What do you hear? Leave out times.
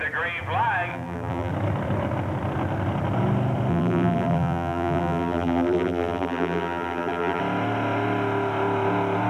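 Supercharged engine of a modified 4x4 pulling truck.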